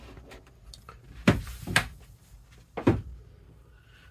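A few short wooden knocks and thuds, two close together about one and a half seconds in, another about three seconds in and a faint one near the end, from handling the teak cabinetry and moving about on the wooden cabin floor.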